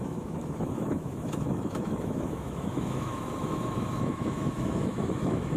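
Wind rushing over the microphone of a moving motorcycle, a steady low rumble, with a faint high tone briefly in the middle.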